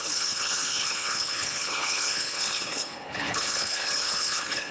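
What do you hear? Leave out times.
Bench grinder grinding metal held against the spinning wheel, a harsh continuous grinding.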